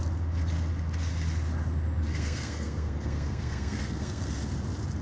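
Low rumbling wind noise on the phone's microphone, over an uneven crackly hiss that fits dry leaf litter being stirred and rustled.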